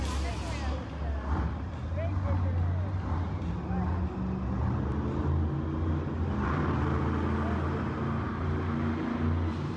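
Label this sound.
monster truck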